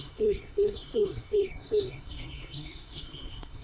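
Birds chirping with a steady high insect trill behind them. A low short note repeats six times, two or three a second, over the first two seconds, and there is a single click near the end.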